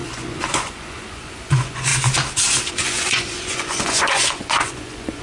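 Glossy comic book pages turned by hand: a couple of light taps, then paper rustling and crinkling in quick, short runs from about one and a half seconds in until near the end.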